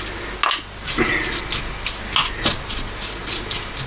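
Raw diced chicken thigh being tipped from a bowl into a non-stick frying pan and pushed about, with a few sharp clicks and knocks of bowl and utensil against the pan, the loudest a little under a second in.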